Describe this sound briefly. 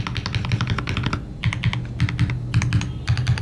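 Fopato F75 mechanical keyboard with TTC Neptune linear switches being typed on in a fast, continuous stream of keystrokes, with a light, clacky sound rather than a deep thock.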